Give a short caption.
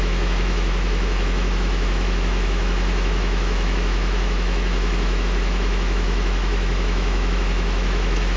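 A diesel engine idling steadily, a loud, even low hum.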